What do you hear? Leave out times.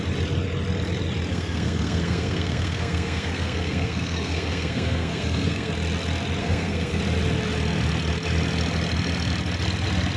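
Diesel farm tractor engine running with a steady low note while pulling a rear rotary tiller through field soil.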